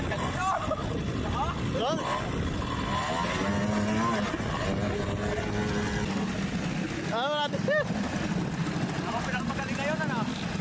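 Quad-bike (ATV) engines running steadily, with people's voices over them and two loud calls, about seven and a half seconds in and near the end.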